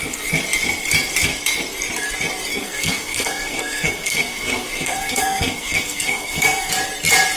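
Wire whisk clinking and scraping against a glass bowl while whisking custard powder, sugar and water into a lump-free mix: a quick, uneven run of clinks, each with a short ring.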